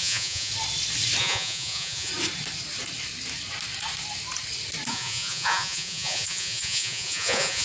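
Caged rose-ringed parakeets pecking and feeding: irregular sharp clicks and taps, about two a second, with a few short scrapes.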